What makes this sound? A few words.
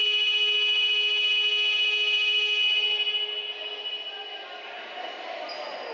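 horn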